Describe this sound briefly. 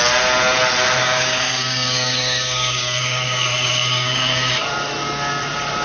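Small brushed DC motor spinning a homemade flexible-shaft rotary tool, with a steady whine that wavers as the bit is loaded drilling and sanding wood.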